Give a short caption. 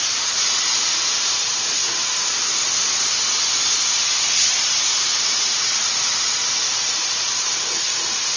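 Gravity-feed compressed-air spray gun spraying primer.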